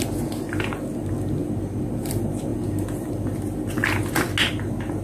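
Mayonnaise squeezed from a squeeze bottle onto burger fillings: a few short squelches and clicks, mostly in the second half, the last two the loudest. A steady low hum underneath.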